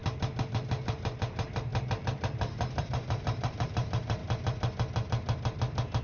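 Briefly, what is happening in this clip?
Excavator-mounted hydraulic breaker hammering a concrete road surface.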